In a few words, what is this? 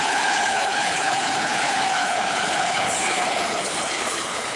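freight train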